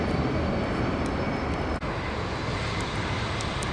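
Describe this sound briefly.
Jet engines of a Boeing 747-400ER rolling out on the runway just after touchdown.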